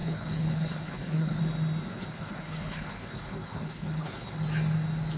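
Cummins 6BTA5.9 inline-six turbo diesel fire-pump engine running at a steady speed: an even low hum that swells and eases every second or so.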